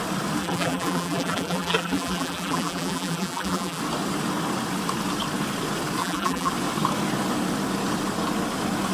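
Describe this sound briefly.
Steady rushing, churning water of a whirlpool vortex swirling down a drain hole.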